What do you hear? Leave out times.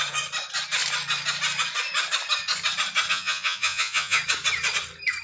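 Chickens clucking: a fast run of short calls.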